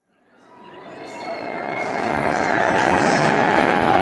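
A noise that fades in from silence and swells steadily over about three seconds into a full, even rush, with a few faint thin tones near the start.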